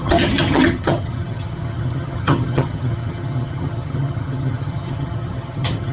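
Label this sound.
sewing machine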